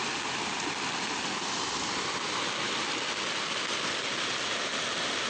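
Muddy floodwater rushing and churning over a culvert broken by the rain, a steady wash of water noise.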